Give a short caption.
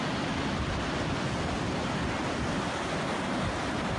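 Ocean surf breaking and washing up on a sandy beach in a steady wash of noise.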